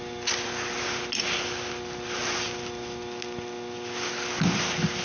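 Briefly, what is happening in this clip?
Handling noise from a pair of linked aluminium motorcycle CV carburetors being turned over and set down on a work mat: a few light clicks.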